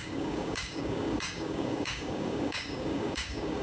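Hand hammer striking a red-hot steel bar on the anvil, six even blows about two thirds of a second apart, each with a short bright ring, over a steady low background noise. The smith is drawing out a shallow square taper to fit the anvil's hardie hole.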